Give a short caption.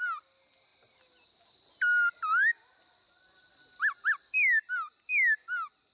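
Laughingthrush (khướu) whistling the 'bắt cô trói cột' phrase.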